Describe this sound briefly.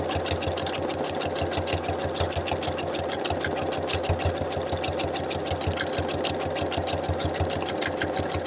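Domestic sewing machine stitching at a fast, steady rhythm with a free-motion hopping foot, the needle going up and down continuously.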